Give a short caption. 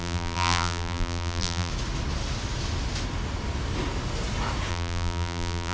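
Steady low rumble of welding-shop background noise, with a few faint knocks.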